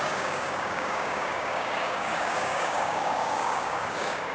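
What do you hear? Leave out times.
Flatbed tractor-trailer passing close by on the road.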